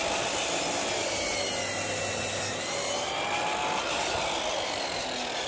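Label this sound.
mitre saw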